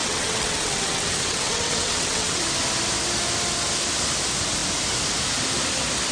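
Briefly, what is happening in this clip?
A waterfall crashing into its plunge pool, a steady, unbroken rush of water noise.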